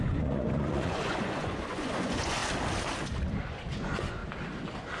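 Sea water washing and sloshing around a kayak in a narrow rocky gully, loudest in the first second and then settling to a steadier wash, with wind buffeting the microphone.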